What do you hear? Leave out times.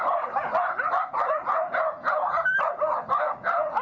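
Several small dogs barking and yipping nonstop in a scuffle, their calls overlapping with hardly a break.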